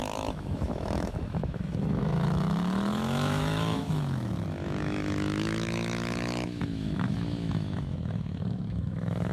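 Motorcycle engines revving up and down as the bikes accelerate and slow through tight turns; the pitch climbs and falls several times, and the louder, higher part drops away about six seconds in.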